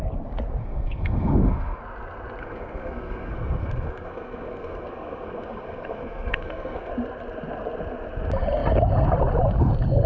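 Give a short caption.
Muffled underwater sound picked up by an action camera in its waterproof housing: low water noise and gurgling as the swimmers move.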